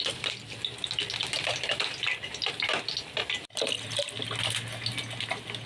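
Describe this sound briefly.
Small kitchen knife peeling raw potatoes by hand: a rapid run of short scraping and clicking strokes as the blade shaves off the skin, broken by two brief gaps.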